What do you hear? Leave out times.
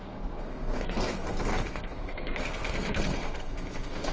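Solaris city bus on the move, heard from the driver's cab: a steady engine and road drone.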